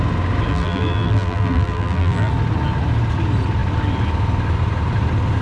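Steady low drone of a slow-moving vehicle's engine, with a thin steady whine above it.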